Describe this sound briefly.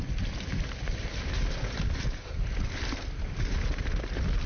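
Mountain bike riding fast down a dirt trail covered in fallen leaves: wind buffeting the microphone, tyres rolling over the dirt and leaves, and the bike knocking and rattling over bumps.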